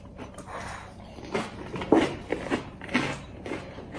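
Chewing of a crunchy caramel popcorn and chocolate and vanilla cereal snack mix: soft, faint crunches about every half second in the second half.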